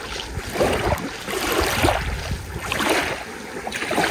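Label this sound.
waves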